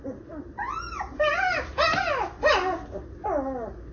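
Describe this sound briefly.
A 12-day-old wolfdog puppy whimpering and squealing: a string of short, high calls that rise and fall in pitch.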